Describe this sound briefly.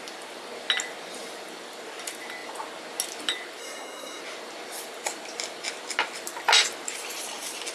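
Eating utensils clinking and tapping on dishes: chopsticks and a wooden spoon against ceramic bowls and a plastic rice tub, scattered light clicks.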